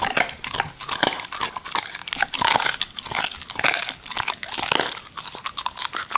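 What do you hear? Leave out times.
Siberian husky chewing raw meat and bone, a steady run of sharp, irregular crunches and bites.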